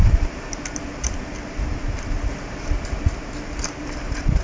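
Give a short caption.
Small scattered clicks and light knocks of metal parts being handled, as a large bolt is threaded by hand through the joint of a metal wall-fan bracket.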